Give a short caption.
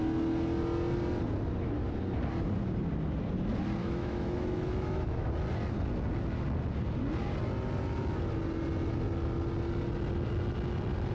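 Stadium Super Truck race engines running at speed, a steady engine drone throughout.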